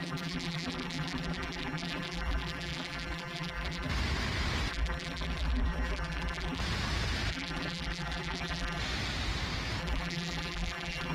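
Steady outdoor background noise: wind rumbling on the microphone over a constant hum of distant road traffic.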